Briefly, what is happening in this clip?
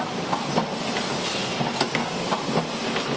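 Automatic wire-forming machines running together, a steady mechanical clatter with many sharp, irregular metallic clicks as they feed, bend and coil steel wire.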